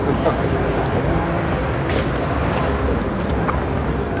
berlin, skalitzer straße: 1st may soundwalk (3) - the city, the country & me: 1st may soundwalk (3)
1st may soundwalk with udo noll
the city, the country & me: may 1, 2011
Berlin, Germany, 1 May 2011, 23:35